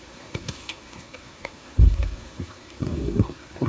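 Handling noise from fingers turning and pressing a hollow plastic light-up toy ball: faint scattered clicks and taps, a low thump about halfway through, and a short low rumble a second later.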